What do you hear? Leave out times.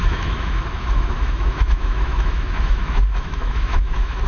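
Strong wind buffeting the microphone over water rushing and splashing under a windsurf board sailing fast through chop.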